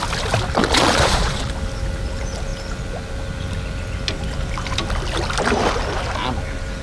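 Hooked catfish splashing at the water's surface beside a boat while being played on the rod, once about a second in and again around six seconds, over a steady low rumble.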